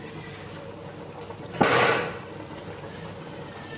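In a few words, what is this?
boiling water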